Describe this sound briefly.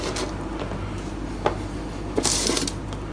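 Firm, oven-dried homemade dog biscuits being picked up off baking paper and set down on a wire cooling rack: scattered light clicks and taps.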